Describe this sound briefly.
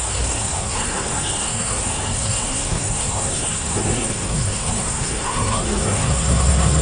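Outdoor ambience: birds chirping now and then over a steady high insect buzz and a low steady hum.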